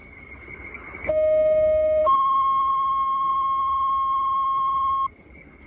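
Fire and EMS dispatch alert tones on a scanner radio, a two-tone page that sets off the responding units' pagers. A lower tone sounds for about a second, then a higher tone is held for about three seconds and cuts off sharply, leaving faint radio hiss.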